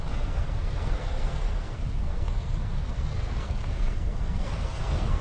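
Wind buffeting the microphone as a steady low rumble, over the wash of small waves breaking against the rocks below.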